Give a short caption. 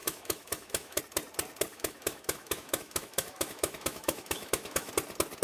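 Antique engine-driven drag saw running.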